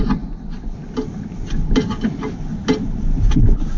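Irregular light metallic clicks of an Allen wrench turning and seating the bolts that hold a steel console safe to the floor, with a duller knock about three and a half seconds in.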